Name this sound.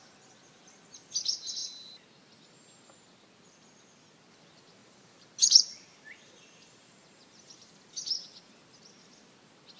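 birds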